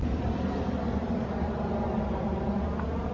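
A steady low rumble with a hum, like a motor vehicle's engine running, continuing unchanged throughout.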